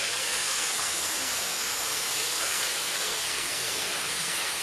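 Steady hiss of a small waterfall spilling over a rock ledge.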